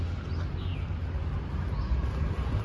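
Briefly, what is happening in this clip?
Steady low rumble of motorbike traffic, with a few faint high chirps above it.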